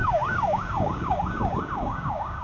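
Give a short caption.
Emergency vehicle siren in a fast yelp.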